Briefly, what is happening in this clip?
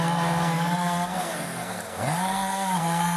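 Two-stroke chainsaw running at high revs.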